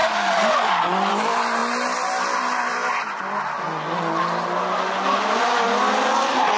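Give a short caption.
Drift cars sliding through a corner one after another. Each engine's note climbs and drops repeatedly as the throttle is worked, over continuous tyre screeching.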